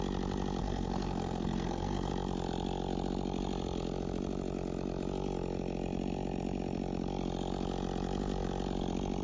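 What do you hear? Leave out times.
Freshly rebuilt two-stroke chainsaw held at full throttle, cutting steadily into the trunk of a Douglas fir; a new rebuild being broken in. The engine note stays even, with no drop in revs or stop.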